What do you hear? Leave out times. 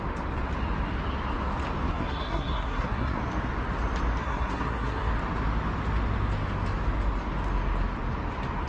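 Wind buffeting the microphone: a steady rumbling rush of noise.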